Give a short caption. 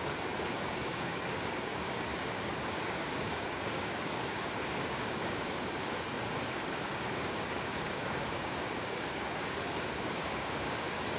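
The Sandy River, a fast silty meltwater river, rushing over rocks close by: a steady, even roar of water.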